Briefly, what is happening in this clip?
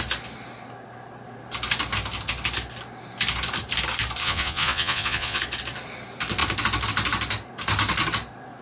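Typing on a Geekstar × Deck Hassium Pro 108 mechanical keyboard with clicky blue switches: fast runs of key clicks in bursts.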